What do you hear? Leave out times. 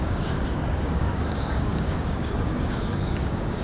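Outdoor ambience: a steady low rumble with scattered short, high chirps of small birds.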